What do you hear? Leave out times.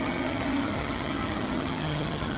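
Light-rail car heard from inside, running with a steady rumble, with a faint motor whine that falls steadily in pitch as the car brakes toward a station.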